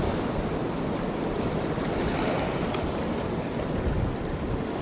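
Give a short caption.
Shallow surf washing and foaming over a rocky reef flat, a steady rush of water, with wind buffeting the microphone.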